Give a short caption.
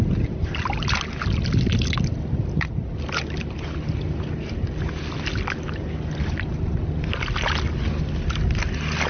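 Shallow muddy water sloshing and splashing as hands and legs work through it among water plants, with irregular splashes and rustling of stems and leaves.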